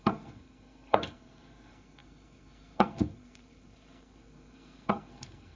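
Chef's knife slicing through soft tofu and knocking down onto a wooden cutting board: four sharp knocks, the third followed at once by a second tap.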